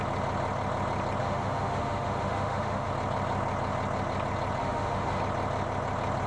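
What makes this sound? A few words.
truck engine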